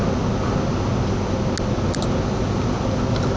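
Two sharp computer-mouse clicks about half a second apart, a little over one and a half seconds in, over a steady background hiss.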